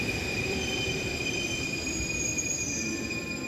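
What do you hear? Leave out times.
MF01 Paris Métro train running in along the platform: a steady, loud rumble of steel wheels on the rails under a high, steady whine.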